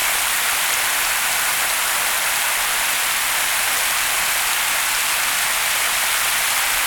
Soundscapes > Nature
A water fountain from different recording angles and various distances.
field-recording, fountain